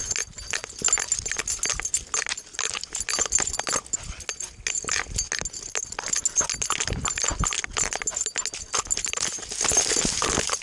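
Rapid, uneven thuds and knocks of a running dog's paws, picked up by a GoPro strapped to the dog and jolting with each stride, with rustling of dry grass stalks against the camera near the end.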